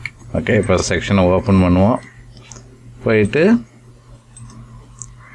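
A few computer mouse clicks near the start, amid a man's speech that is the loudest sound.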